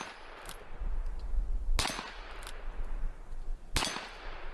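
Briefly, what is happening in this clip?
Ruger New Vaquero single-action revolver firing .38 Special rounds.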